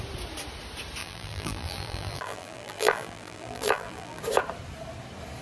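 Three sharp chops of a large knife cutting through peeled breadfruit onto a wooden cutting board, a little under a second apart, a bit past halfway through.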